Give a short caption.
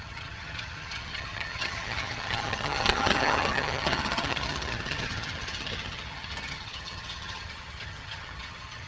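Garden-scale model train running on outdoor track.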